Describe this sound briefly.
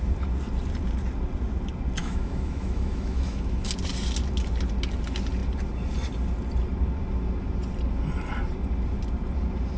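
A man chewing a mouthful of a crispy-coated fried chicken and Whopper burger, with scattered brief crunches and mouth clicks, over a steady low rumble in the car's cabin.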